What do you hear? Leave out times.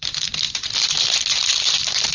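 A short knock.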